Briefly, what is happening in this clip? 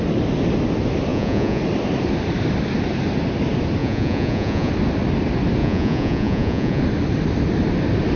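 Sea surf washing steadily onto a beach, with wind buffeting the microphone.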